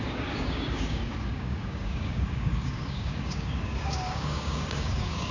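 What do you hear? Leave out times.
Steady low rumble of city traffic, with faint high chirps now and then.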